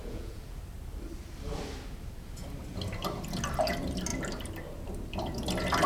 bonifazius, bürknerstr. - Heizung
defekte Heizung wird repariert / broken heating is beeing repaired.
4 December, 16:25